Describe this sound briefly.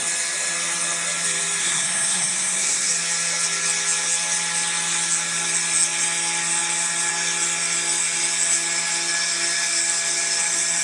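A CPC-RC55 desktop CNC router runs steadily as it carves wood: a high spindle whine and cutting hiss, under a set of steady motor tones, some of which drop in and out as the axes move.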